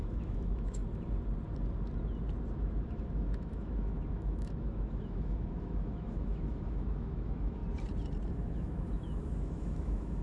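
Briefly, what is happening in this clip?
Large container ship's engines running as it passes close by: a steady low drone with faint steady humming tones above it.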